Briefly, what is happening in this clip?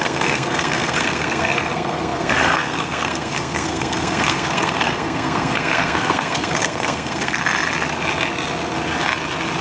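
Rotor hydraulic stump-grinder head boring down into a tree stump: the cutter chews and crackles through the wood with scattered clicks over the steady hum of the carrier machine's engine and hydraulics.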